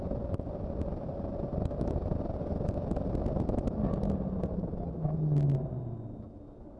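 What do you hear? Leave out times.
Kia Sportage QL's engine heard from inside the cabin at racing pace: running hard at high revs.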